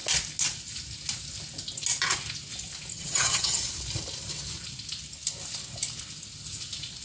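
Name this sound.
chopsticks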